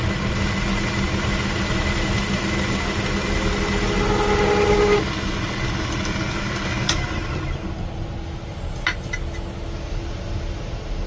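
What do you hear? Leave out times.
Proxxon mini lathe running with a steady motor hum while an HSS tool chamfers a 304 stainless steel part.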